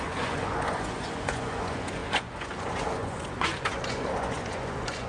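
Skateboard wheels rolling on a concrete skatepark bowl, a steady rumble broken by a few sharp clacks, the loudest about halfway through and two close together soon after.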